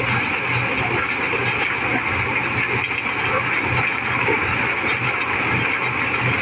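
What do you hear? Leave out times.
Engine-driven mobile corn sheller running steadily under load while corn is fed in, a constant loud mechanical din of engine and threshing drum with a steady hissing rush on top as shelled kernels stream out of its chutes.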